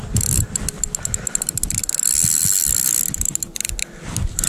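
Spinning reel clicking rapidly and irregularly as a hooked sturgeon is played on the line, with low handling and wind rumble on the microphone.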